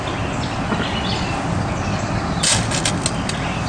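Small pebbles of gravel concentrate scooped by hand and dropped onto a metal tray: a short run of sharp clicks and rattles about two-thirds of the way through, over steady low background noise.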